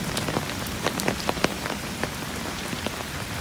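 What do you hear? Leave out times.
Steady rain falling on wet ground and puddles.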